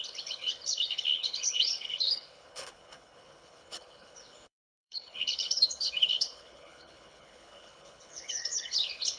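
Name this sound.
parrot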